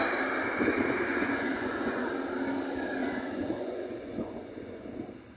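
Freight wagons rolling past on the rails, a steady rumble and clatter of wheels, fading away over the last two seconds or so as the trains move off.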